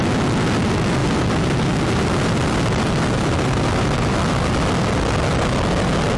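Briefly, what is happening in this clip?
Atlas V rocket's RD-180 first-stage engine at liftoff, a deep, very loud, steady roar.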